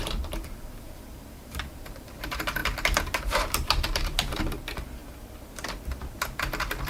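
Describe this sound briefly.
Computer keyboard typing, faint, in repeated short bursts of keystrokes with pauses in between.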